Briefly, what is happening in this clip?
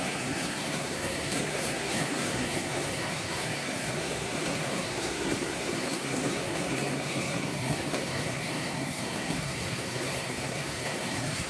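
Märklin H0 model trains running on a layout: a steady rolling rumble of the trains on metal track.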